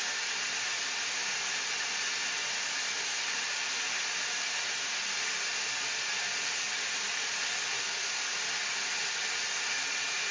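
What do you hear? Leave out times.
Portable table saw running steadily, its dull rough-cutting blade tilted to an angle, ripping a bevel along a balsa wood aileron.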